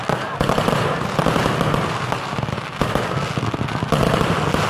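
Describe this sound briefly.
Consumer fireworks firing without a break: a dense, continuous run of bangs and crackle from multi-shot items and their bursts overhead.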